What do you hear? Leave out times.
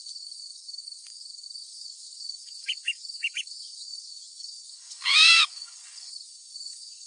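Wild birds calling.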